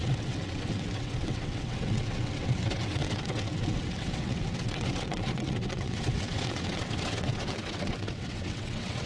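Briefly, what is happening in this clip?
Heavy rain pelting the roof and windshield of a 2011 Infiniti EX35, heard from inside the cabin, over the steady low noise of tyres on a wet road.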